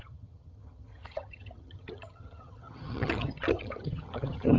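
Small bass splashing at the surface beside a kayak as it is reeled in and grabbed by hand. Scattered light splashes and water sloshing, busier and louder from about three seconds in.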